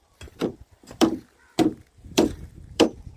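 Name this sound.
hammer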